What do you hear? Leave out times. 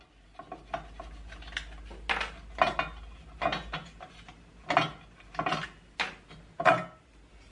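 Irregular metallic clinks, taps and scrapes as the bar nuts are undone and a handmade metal chain cover is lifted off a Jonsered 2077 chainsaw.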